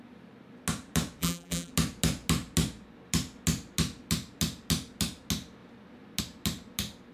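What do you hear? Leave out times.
A hammer tapping a pin punch to drive out the barrel retaining pin of a Walther Rotex RM8 air rifle.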